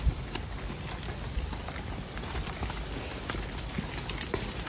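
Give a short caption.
Hooves of horses walking on a dirt and mud trail.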